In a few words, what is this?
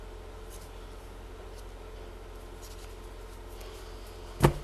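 card deck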